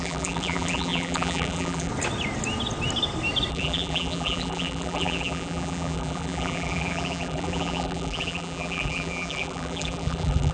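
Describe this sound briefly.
Small birds chirping in quick repeated phrases over a low background rumble, with a faint steady high tone underneath.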